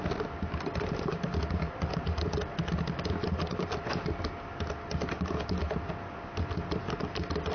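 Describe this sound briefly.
Typing on a computer keyboard, rapid keystroke clicks in runs broken by short pauses, over a faint steady hum.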